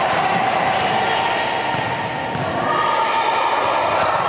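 Indoor volleyball rally in a reverberant sports hall: players' calls and voices over continuous court noise, with a sharp ball hit about two seconds in.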